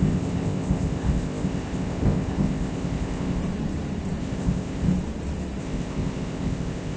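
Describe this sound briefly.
71-623-02 (KTM-23) tram running along the track, heard from inside the car: a steady low rumble of wheels and traction drive with small irregular knocks.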